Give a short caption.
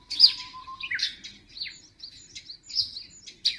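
Small birds chirping busily and continuously in short, high chirps. Now and then a lower, slightly rising whistle sounds.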